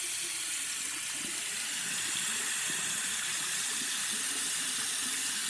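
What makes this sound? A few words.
water faucet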